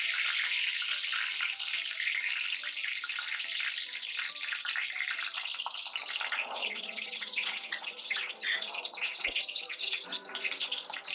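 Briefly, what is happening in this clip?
Hot mustard oil sizzling and crackling as chillies and curry leaves fry in it for a tadka.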